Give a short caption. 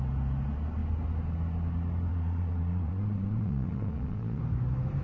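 Subaru car's engine heard from inside the cabin, pulling steadily with its pitch rising slowly as the car gathers speed.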